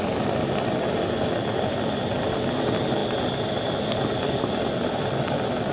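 Gas stove burner flame hissing steadily under a metal plate being heated to colour it, with a few faint ticks.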